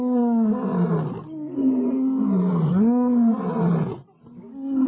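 Male African lions roaring, a string of long drawn-out roars that rise and fall in pitch and overlap one another, with a short break about four seconds in before they start again.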